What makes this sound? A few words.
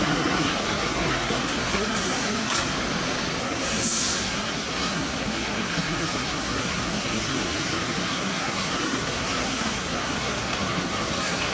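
bus engine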